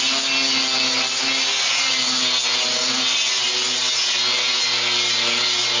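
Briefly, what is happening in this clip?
Electric grinder grinding the fiberglass hull, putting a fresh surface on it for bonding. It runs steadily with a hissing of the disc on the fiberglass.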